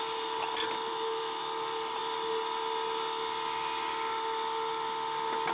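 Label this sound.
log splitter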